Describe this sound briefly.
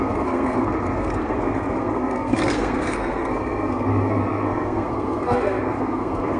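Steady road and engine noise inside a car's cabin driving at a constant speed.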